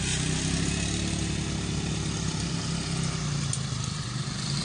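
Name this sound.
ATV engine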